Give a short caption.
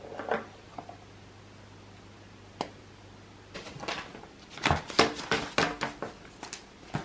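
Handling noise of paper sheets and a cotton T-shirt being moved and smoothed out on a table.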